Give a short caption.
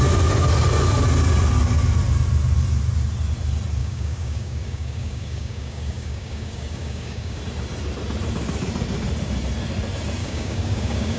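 Freight train passing, led by BNSF diesel locomotives.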